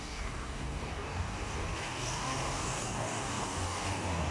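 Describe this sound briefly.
A city minibus engine running as the bus pulls up to the stop and idles there.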